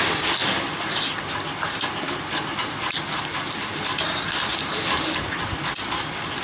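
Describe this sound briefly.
Close-up eating sounds of rice and curry eaten by hand: irregular wet mouth clicks and lip smacks while chewing, with fingers squishing and mixing food on a plate.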